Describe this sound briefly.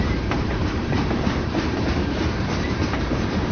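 Freight train cars rolling past, their wheels clicking regularly over rail joints over a steady rumble.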